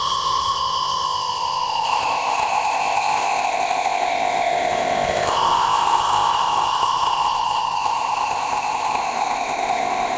Sound effects > Natural elements and explosions
Extremely Loud Noise 3
Loud, Edited, Firework